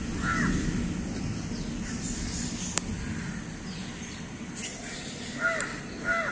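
A bird calling in the background: two short calls at the start and two more about five and a half seconds in, over a steady low background noise, with a single sharp click about two and a half seconds in.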